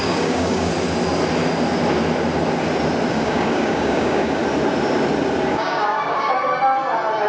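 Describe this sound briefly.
Electric commuter train, an E217 series Yokosuka Line set, running along the adjacent track, its wheels and motors loud and echoing in an underground station.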